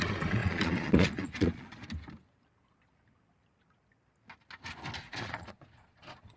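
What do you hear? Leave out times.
Kayak paddling on a river: a paddle splashing and dripping water.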